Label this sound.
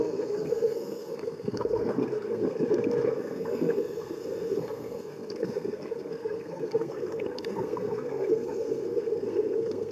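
scuba bubbles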